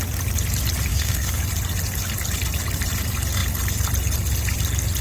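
Water from a bubbler fountain, a standpipe in a glazed ceramic pot, spilling over and trickling steadily down onto rocks and pebbles, with a steady low rumble underneath.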